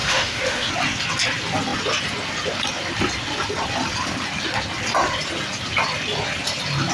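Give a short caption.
Live fish flopping and slapping in a bucket with a little water while a hand rummages among them: a wet, splashy churning with scattered sharp splats.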